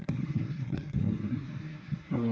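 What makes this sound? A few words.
male voice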